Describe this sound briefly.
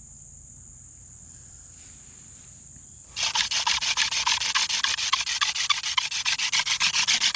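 Hand-drill friction fire: a wooden spindle twirled fast between the palms grinds in its charred socket in a wooden hearth board, a loud dry rasping rub.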